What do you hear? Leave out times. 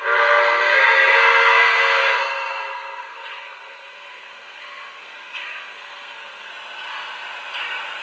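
Lionel VisionLine Niagara model steam locomotive's onboard sound system sounding a multi-tone steam whistle: one long blast.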